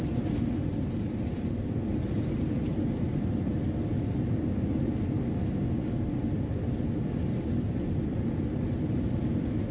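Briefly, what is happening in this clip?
Steady, loud low rumble in the cabin of a Boeing 787-9 rolling on the ground, the jet engines and wheels heard together, with a faint steady hum above it.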